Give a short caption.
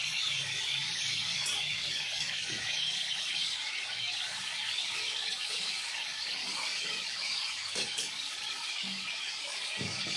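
Chicken, onion and tomato sizzling in oil in a wok, a steady hiss, with a few faint clicks of the tongs and spatula against the pan.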